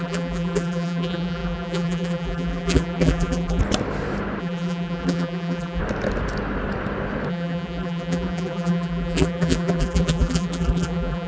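Keystrokes on a computer keyboard in two short bursts of typing, about three seconds in and again near the end, over a steady faint background hum.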